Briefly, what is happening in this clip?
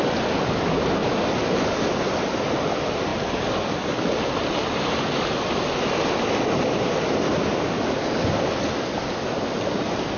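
Rushing water of waves and a motor yacht's wake breaking in choppy inlet water, with wind on the microphone.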